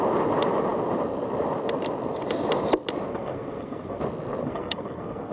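Steady road and engine noise inside the cabin of a 1971 Dodge Coronet on the move, with a few short sharp clicks scattered through it.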